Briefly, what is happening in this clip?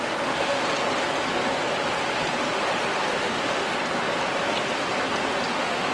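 Steady rush of water running through trout hatchery incubation troughs, with a faint steady hum underneath.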